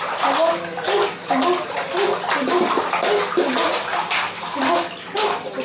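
Shallow water splashing and slapping on a tiled floor as a child's hands and body beat it, about twice a second, with a child's voice vocalising between the splashes.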